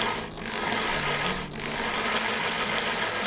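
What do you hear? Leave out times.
A power drill spinning a hole saw that follows a pilot hole, cutting into the fiberglass of a sailboat hull. It makes a loud grinding noise that drops away briefly several times as the cut eases off and resumes.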